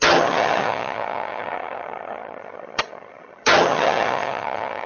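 Two shots from a 6.5 Creedmoor rifle, about three and a half seconds apart, each with a long echoing tail. A short sharp click comes just before the second shot.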